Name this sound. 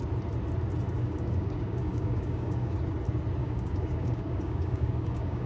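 machine hum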